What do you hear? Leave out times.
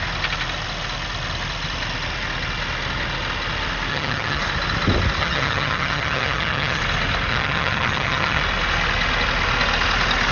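Scania R520's V8 diesel engine idling steadily, with a couple of brief low thumps.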